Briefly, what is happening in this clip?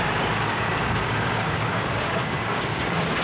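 Diesel farm tractor running steadily while pulling a working small square baler, engine drone mixed with the baler's mechanical clatter.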